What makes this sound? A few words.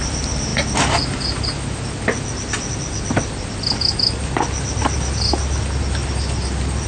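insect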